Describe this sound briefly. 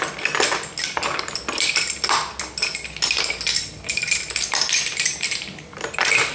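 Wooden lace bobbins clicking and clacking against one another as pairs are picked up and laid aside on a bobbin-lace pillow: an irregular run of light, sharp clicks.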